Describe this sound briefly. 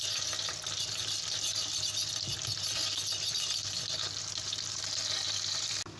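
Butter sizzling in a stainless steel pot as a fork stirs it for a béchamel sauce.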